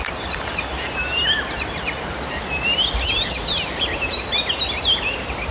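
Small birds chirping and twittering throughout, with many quick notes sweeping up and down, over a low rumble. A single sharp click sounds about a third of a second in.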